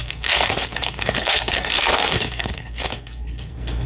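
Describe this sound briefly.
A plastic trading-card pack wrapper being torn open and crinkled by hand.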